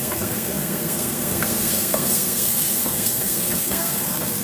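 Chopped spring onion and aromatics sizzling in a hot stainless steel wok, stirred and scraped round with a wooden spatula, with a sharp knock right at the start and a few lighter knocks later.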